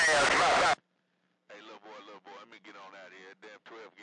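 Speech only. A very loud voice breaks off about a second in. After a brief silence a quieter, thinner-sounding voice comes in over a steady low hum, as two-way radio talk.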